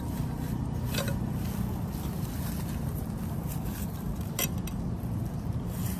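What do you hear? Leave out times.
Hands scraping and rustling through dry pine needles and forest litter while digging out a rusty axe head, with a few sharp ticks.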